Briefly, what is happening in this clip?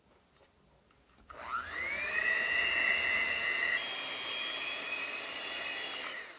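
Electric hand mixer beating egg whites and sugar into meringue in a glass bowl.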